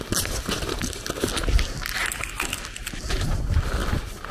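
Footsteps of a person walking on a dirt path, soft low thuds mixed with a few sharp clicks, the loudest about a third of a second in.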